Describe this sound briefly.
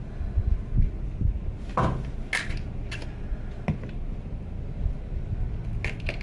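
A kitchen knife cutting through crisp fresh fennel bulbs on a plastic cutting board.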